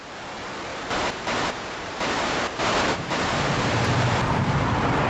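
Static-like hiss that fades in, with a few short louder bursts of noise, then gives way to wind buffeting the microphone over the rumble of street traffic.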